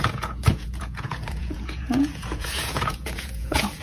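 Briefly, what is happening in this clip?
Paper banknotes and cash envelopes being handled and counted by hand: irregular rustling and crinkling of paper with scattered small clicks.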